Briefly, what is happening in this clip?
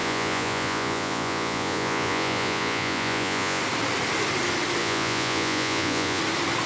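Heavy rain falling steadily on palm fronds and tiled surfaces: a dense, even hiss that does not let up.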